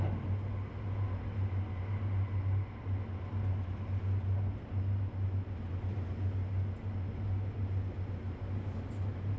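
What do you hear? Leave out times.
Steady train noise: a low hum under an even rumble, with a few faint clicks.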